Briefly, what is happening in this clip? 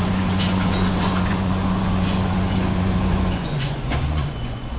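Heavy diesel truck engine labouring on a steep climb, its pitch rising and falling as it is revved under load.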